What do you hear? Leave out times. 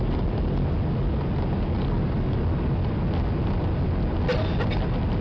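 Steady, loud cabin noise of a Boeing 767-300 on landing approach: jet engines and rushing airflow heard from a seat over the wing, heaviest in the low range. A single short click sounds late on.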